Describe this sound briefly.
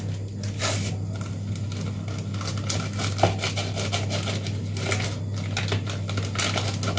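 Clicks, light knocks and rustling from kitchen items and packets being handled.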